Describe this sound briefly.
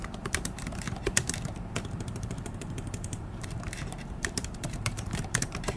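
Computer keyboard being typed on: quick, irregular clicks of keystrokes in short runs, over a low steady hum.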